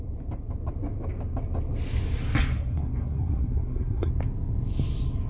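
Light clicks and taps of a finger on the plastic dashboard switches, with two brief rustles of handling, over a low steady rumble inside a car cabin.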